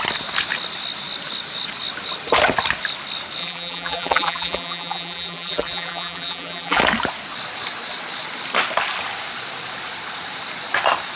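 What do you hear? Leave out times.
Stream water running over rocks.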